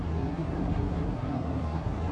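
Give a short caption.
Alstom NS-93 rubber-tyred metro train running through a tunnel, heard from inside the passenger car: a steady loud rumble with a motor whine that climbs slowly in pitch as the train gathers speed.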